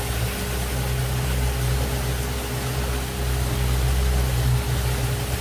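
A small boat's motor running steadily at low speed, a constant low hum with a faint steady whine over it, with water and wind noise against the hull.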